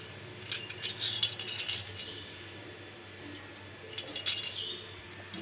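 Light clicks and clinks of small hard objects being handled on a table: a cluster of them about a second in, then a few more near the end.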